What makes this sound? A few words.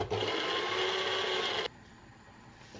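blender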